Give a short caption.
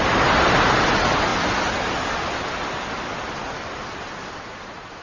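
Ocean surf.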